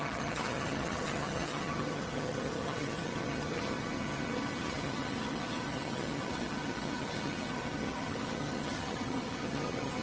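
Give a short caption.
Hydraulic horizontal baler running: a steady hum from its electric motor and hydraulic pump.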